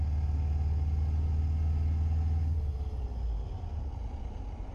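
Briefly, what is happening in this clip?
Turbocharged flat-four engine of a 1995 Subaru Impreza WRX running, heard from inside the cabin, with a steady whine over the low engine hum.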